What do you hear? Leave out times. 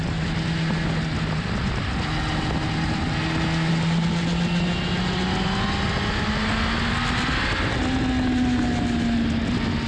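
Honda CBR900RR Fireblade's inline-four engine running under way at road speed, under a steady rush of wind and road noise.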